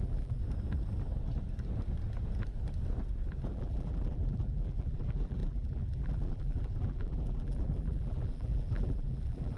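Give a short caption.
Wind rushing over the microphone of a camera on a road bike moving at speed: a loud, steady low rumble.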